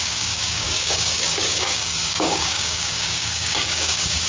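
Bitter gourd, onion and paneer sizzling in a non-stick kadhai over a high gas flame while a steel spoon stirs and scrapes through them, with a steady hiss and scattered spoon clicks, the sharpest about halfway through.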